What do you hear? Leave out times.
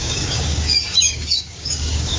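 Rainbow lorikeets and galahs chirping, with many short high calls throughout, over a steady low rumble.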